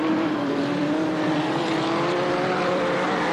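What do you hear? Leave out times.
Several midget race car engines running at racing speed on a dirt oval, their engine notes rising and falling as the cars pass and circle the track.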